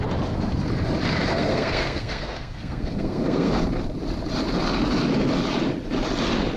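Snowboard sliding and scraping over firm, chopped-up snow, with wind buffeting the microphone. The rushing noise swells and fades a few times.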